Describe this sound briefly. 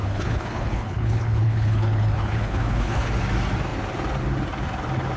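Engine drone and road noise heard inside a moving vehicle's cabin.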